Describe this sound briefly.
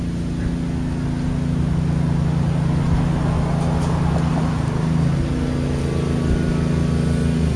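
Road traffic.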